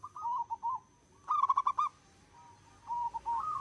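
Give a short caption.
Zebra dove (perkutut) cooing.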